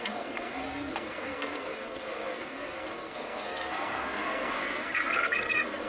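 Cordless drill whirring in a short burst a little after five seconds, its pitch rising and falling, over a steady background noise with a few light clicks of hand work.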